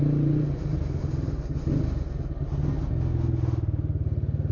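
Motorcycle engine running steadily at low speed, its note rising and falling slightly as it rolls along.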